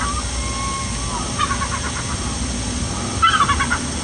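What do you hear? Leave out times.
Scattered short bird calls, some gliding downward in pitch.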